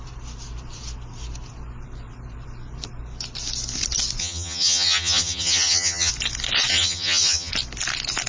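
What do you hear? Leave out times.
Baseball card pack wrappers crinkling and tearing as 2022 Diamond Kings packs are opened by hand, with cards being handled and shuffled.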